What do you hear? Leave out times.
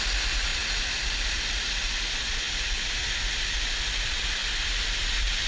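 Water of the lower tier of Tinuy-an Falls rushing over its rock lip, heard close up as a steady roar with a deep rumble beneath.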